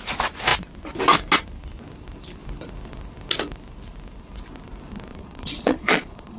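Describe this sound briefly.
Hand-handled packaging being unwrapped: rustling cardboard and foam.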